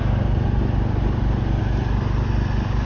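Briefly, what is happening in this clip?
Snowmobile engine running steadily as the machine drives along the trail, a rapid low drone that grows slowly a little quieter.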